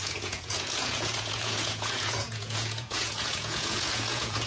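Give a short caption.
Packaging crinkling as a bag is handled and opened, in irregular rustling bursts.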